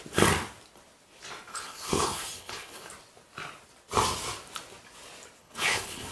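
A golden retriever and a Labrador puppy play-fighting. There are about four short, breathy dog noises, a second or two apart, with quiet between them.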